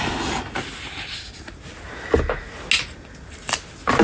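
Card stock sliding across a craft mat, then a few light taps and one sharp click from clear acrylic stamping tools being picked up and set down.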